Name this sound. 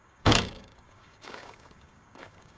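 car boot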